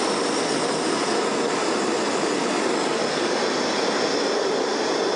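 Fire-Maple canister gas camping stoves (a titanium FMS-116T, an FMS-105 and a multi-power burner) burning at full flame, with a loud, steady rushing hiss.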